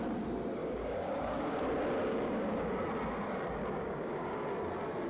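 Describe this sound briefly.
Hawk Mk 132 jet trainer flying past overhead.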